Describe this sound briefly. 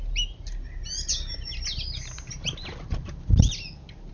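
Several small songbirds chirping and calling over one another at a feeder.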